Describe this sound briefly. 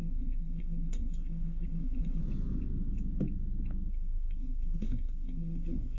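Van engine running, heard from inside the cab as a steady low rumble.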